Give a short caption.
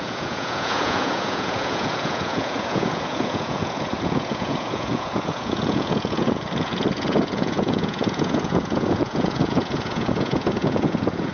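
Steady rushing of wind on the microphone mixed with sea water washing against a rocky shore, rising and falling irregularly.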